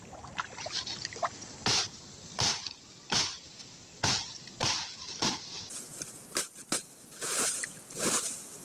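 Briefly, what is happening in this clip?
A long-handled cutting tool chopping into weeds, ferns and bank soil in repeated sharp strikes.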